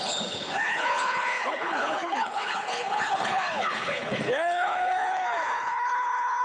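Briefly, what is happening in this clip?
Indoor basketball game on a hardwood court: the ball dribbling and sneakers squeaking on the floor, with voices of players and onlookers.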